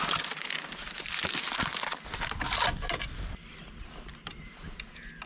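Protective packaging wrap crinkling and rustling as it is pulled off a new bicycle's handlebar, then, about three and a half seconds in, a quieter stretch with a few faint clicks of a hex key working the stem bolts.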